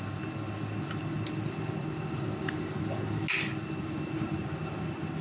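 A metal spoon clinks once, sharply, against a ceramic bowl of marinating beef about three seconds in, with a brief ring after it.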